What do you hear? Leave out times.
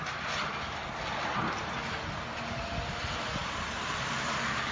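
Tracked excavator's diesel engine running steadily as it tears into a house, with cracks and clatter of breaking wood and debris.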